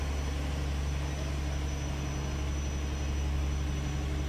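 A fishing boat's inboard diesel engine running steadily: a continuous low drone with a thin, steady high whine over it.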